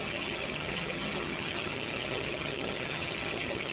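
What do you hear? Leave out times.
Steady trickling and splashing of water running down an artificial rock patio fountain.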